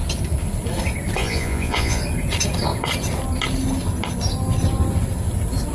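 Sharp, separate clicks and taps, about seven over a few seconds, from a metal blade tool digging into the potting mix and knocking against the pot while a banana piece is buried beside the plant.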